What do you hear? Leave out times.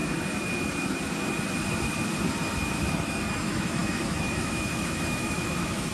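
Parked jet airliner running: a steady high-pitched whine over a dense low rumble.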